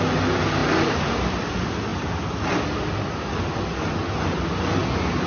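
Monster truck engine running steadily.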